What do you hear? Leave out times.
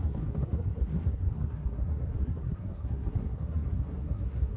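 Wind buffeting the microphone over a steady low rumble, as when filming from a moving car.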